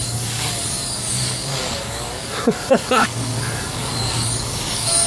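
Small electric collective-pitch RC helicopter flying, its motor and rotor making a steady hum under a high-pitched whine that wavers up and down with the throttle. About halfway through, three short loud bursts cut in over it.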